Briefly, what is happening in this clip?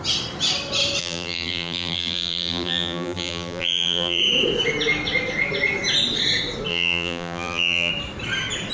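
Several birds chirping, a busy stream of short, high notes overlapping one another.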